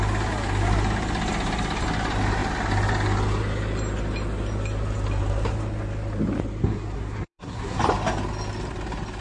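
Diesel engines of a Massey Ferguson 1035 DI tractor (three-cylinder) and a JCB backhoe loader running steadily at low revs. Sound cuts out for a moment midway, and a couple of sharp knocks come just before and just after the cut.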